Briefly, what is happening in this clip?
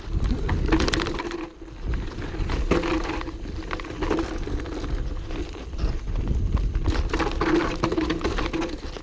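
Mountain bike descending a rough dirt trail, heard through a helmet-mounted GoPro Hero4: a steady rumble of tyres and air with constant rattling clicks and knocks from the bike over roots and stones.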